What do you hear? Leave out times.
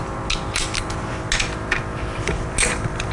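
Irregular small clicks and clinks of metal hardware and tools being handled.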